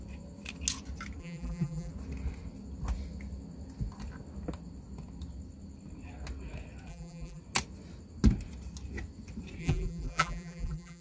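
Hard plastic clicking, knocking and scraping as a dash cam suction-cup mount is handled and fitted around the plastic stem of a car's rear-view mirror. There is a scatter of small irregular clicks, with two sharper knocks about seven and a half and eight seconds in.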